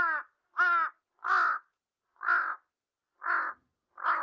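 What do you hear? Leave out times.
Large-billed crow cawing.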